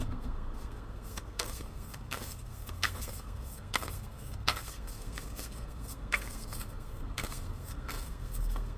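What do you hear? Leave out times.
A deck of oracle cards shuffled by hand: irregular soft snaps and clicks of the cards sliding and riffling against each other.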